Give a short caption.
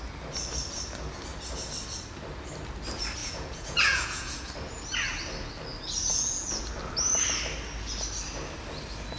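Birds chirping and calling again and again, several calls sweeping quickly down in pitch, over a steady low background hum.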